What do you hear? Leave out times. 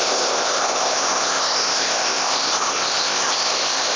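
Steady rushing of a stream running over rock, an even wash of water noise with no breaks. Faint high chirps repeat in short runs above it.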